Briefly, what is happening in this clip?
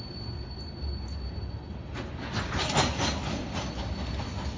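Freight train of tank cars rolling by on a curve: steady rumble of steel wheels on the rails, with brief high wheel squeals now and then.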